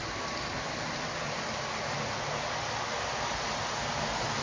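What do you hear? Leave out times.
HO scale model trains running on the layout's track: a steady rolling hiss and clatter of small wheels on rail with electric motor hum, no added locomotive sound.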